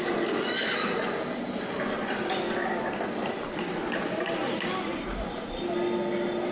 El Jazzar St, Acre, Israel - Knights Hall Acre
Knights Hall Acre